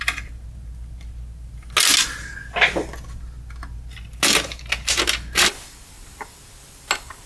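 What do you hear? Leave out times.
Sharp snaps and clicks of a laptop base cover's retaining clips letting go as a plastic spudger pries the cover up around its edge. There are several separate snaps.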